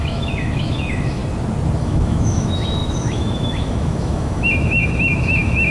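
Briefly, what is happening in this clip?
Outdoor nature ambience of birds calling over steady low background noise.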